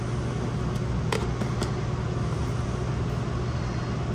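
Steady low hum under a soft hiss of background noise, with two faint light clicks about one and a half seconds in.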